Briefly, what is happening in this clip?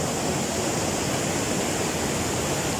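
Waterfall cascading over rocks into a pool.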